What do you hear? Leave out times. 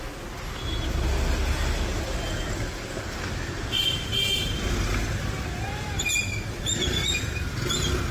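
Busy street traffic: motor scooters, motorcycles and taxis running past, with vehicle horns honking in short blasts again and again.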